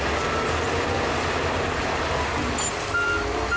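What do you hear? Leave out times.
Diesel engines of Shantui crawler bulldozers and a wheel loader running under load, a steady low rumble.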